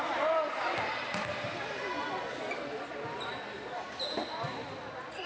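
Volleyball bounced a few times on a hardwood gym floor over gym chatter, with a short high whistle blast near the end, typical of the referee signalling the serve.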